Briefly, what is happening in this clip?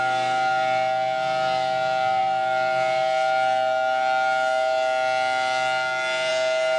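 Federal Signal Thunderbolt 1003 rotating outdoor warning siren sounding at full speed, holding a steady pitch as its horn turns.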